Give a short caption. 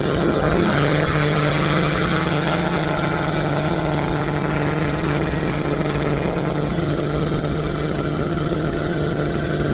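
Flexwing microlight's engine and pusher propeller opening up to full power for take-off.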